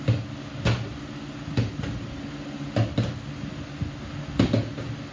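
Plastic water bottles, partly filled, flipped and landing on a ping-pong table: a series of sharp knocks, about seven, some in quick pairs, over a steady low hum.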